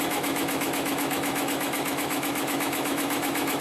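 HIGHTEX #75008 heavy-duty programmable pattern sewing machine running steadily, stitching a pattern through layered webbing straps at a rapid, even stitch rhythm.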